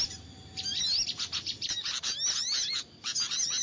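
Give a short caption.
Bird-lure (pikat) recording of many small birds calling at once: a dense, unbroken chorus of rapid high-pitched chirps and twitters, the noisy calling used to draw small birds in.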